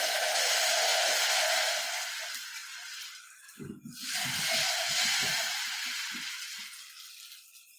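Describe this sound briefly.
Wheat-flour dosa batter sizzling as it is poured onto a hot tawa and spread with a ladle.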